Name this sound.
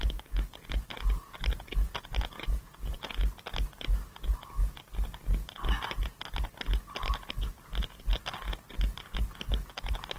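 footsteps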